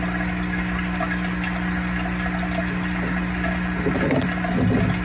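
Aquarium water trickling steadily over a constant low pump hum, with a few short gurgles about three and a half and four and a half seconds in.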